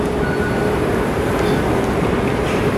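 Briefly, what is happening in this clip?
Airport moving walkway running with a steady rumble and a constant mid-pitched hum.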